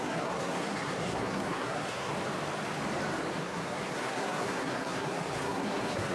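Steady rush of sea water against the hull of a small boat moving through a sea cave.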